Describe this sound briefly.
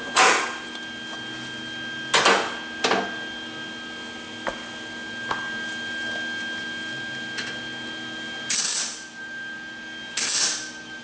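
MIG welder laying short tack welds on a steel car door skin.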